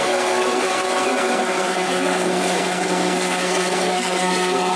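Electric orbital sander running steadily on a wooden beam: a continuous motor hum under the hiss of sandpaper on wood.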